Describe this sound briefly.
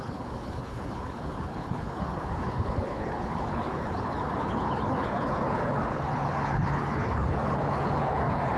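Rumble of distant motor vehicle noise with a low engine hum.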